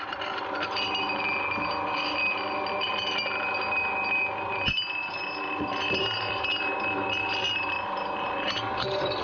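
Green glass wine bottle being crushed between the steel cutters of a twin-shaft shredder: continuous cracking and clinking of breaking glass, with a high ringing held throughout. There is one sharp crack about four and a half seconds in.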